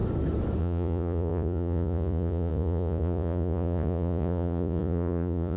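Motorcycle engine running steadily while riding at low speed, with road and wind noise.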